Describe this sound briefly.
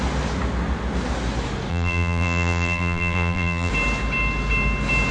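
CSX diesel locomotive's engine rumbling as it rolls slowly toward the camera.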